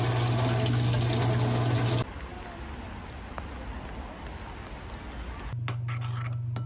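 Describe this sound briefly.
Rain falling.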